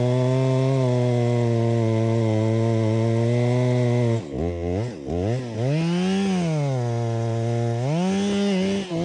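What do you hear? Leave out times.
A large Stihl Magnum professional chainsaw running at high revs while cutting up a big felled trunk.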